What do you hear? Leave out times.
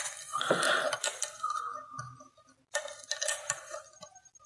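Scattered faint clicks of a thin lock pick scraping and lifting the pins of a five-pin Eagle Lock pin-tumbler cylinder under light tension.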